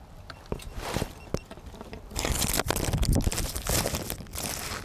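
Dry grass and straw crunching and rustling against the camera, with scattered knocks and clicks of the camera being handled; the crunching starts about two seconds in and is the loudest part.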